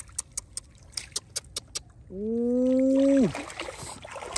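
Koi thrashing in a little water in a woven bamboo basket: a quick run of sharp slaps and splashes. About two seconds in, a person calls out a long, held 'oooh' for about a second, the loudest sound here.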